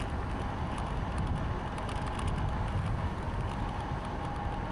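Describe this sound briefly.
Motorbike on the move along a road: a steady engine whine over a constant low rumble of wind and road noise.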